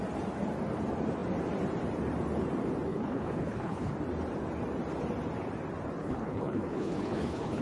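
Steady, loud rushing rumble like a strong wind, with no sharp bang: the simulated rumble and blast wind of a nuclear explosion's mushroom cloud and shockwave.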